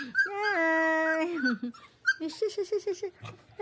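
Dogs crying, whining and whimpering as they greet someone at close range: one long high whine about a second in, then a quick run of short yelps.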